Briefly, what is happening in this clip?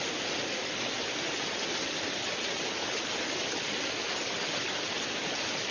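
Waterfall and river rapids rushing steadily.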